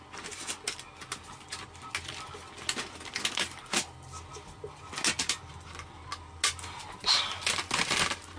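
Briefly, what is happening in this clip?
Irregular clicks and taps of metal and plastic parts of a disassembled LCD monitor panel being handled by gloved hands, a few of them sharper knocks, over a low steady hum.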